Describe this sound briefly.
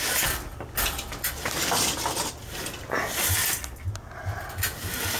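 Irregular rubbing and scraping noises: handling noise from a hand-held camera being moved about.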